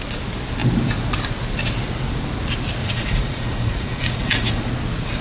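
Scissors snipping small pieces of foam tape, with scattered light clicks and ticks of handling paper pieces, a couple of sharper ones about a second and a half and four seconds in.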